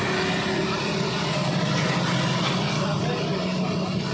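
A motor vehicle's engine running close by, a steady low hum.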